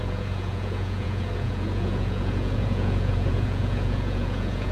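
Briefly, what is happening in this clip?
Caterpillar excavator's diesel engine running steadily while the arm digs and swings, heard from inside the cab as an even, deep drone.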